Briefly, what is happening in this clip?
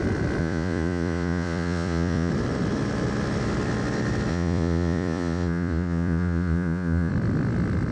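Propeller aircraft engine running steadily in flight, loud and close, its tone drifting slightly in pitch.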